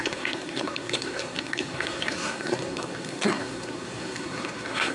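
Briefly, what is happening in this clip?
Maltese puppy lapping water from a stainless-steel bowl: a rapid run of small wet clicks.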